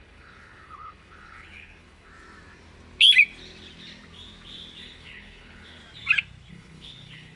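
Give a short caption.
Caged red-whiskered bulbul singing.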